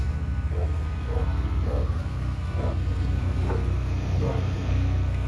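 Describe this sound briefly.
Hurricane wind and rain outside a screened window: a steady heavy rumble of gusting wind over the hiss of driving rain.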